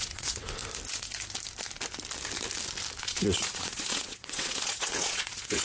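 Clear plastic film wrapping being crinkled and torn open by hand, a dense run of crackles with no pause.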